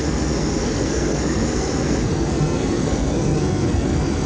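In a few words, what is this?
jet engine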